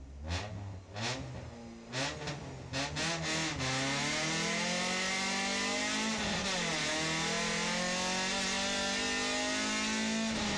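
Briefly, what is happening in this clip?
Opel Kadett GSi's four-cylinder race engine heard from inside the cabin.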